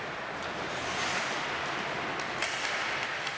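Ice hockey rink ambience: a steady wash of noise from skates on the ice and the arena, with a swelling scrape about halfway through and a sharp knock about two and a half seconds in.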